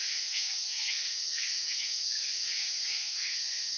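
A chorus of insects: a loud, steady high-pitched buzz, with a softer chirping pulse repeating about twice a second beneath it.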